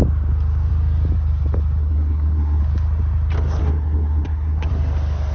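Steady low drone of a 1993 Mazda RX-7 running, heard from inside its cabin, with a few light clicks about three and a half to four and a half seconds in.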